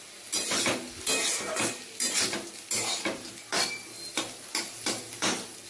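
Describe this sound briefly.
A spatula scraping and knocking against a pan while bitter gourd and potato are stir-fried to crisp them, over a faint sizzle.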